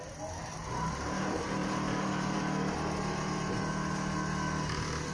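Richpeace CNC template sewing machine speeding up to full stitching speed: the motor whine rises about a second in, then holds a steady high-speed hum with a fast, dense needle clatter.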